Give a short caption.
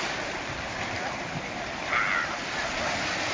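Small Mediterranean waves washing in over a pebble shore.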